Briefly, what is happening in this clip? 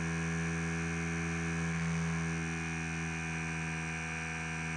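Electric motor and propeller of a HobbyZone Super Cub RC plane in flight, heard through its onboard camera.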